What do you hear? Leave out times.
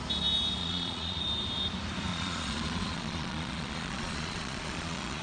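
Road traffic: the steady engine and tyre noise of passing cars and motorcycles.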